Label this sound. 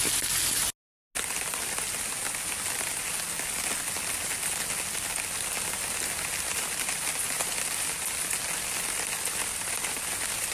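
rain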